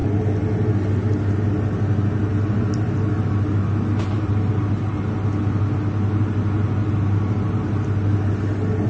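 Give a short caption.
A steady low machine hum with no change in level.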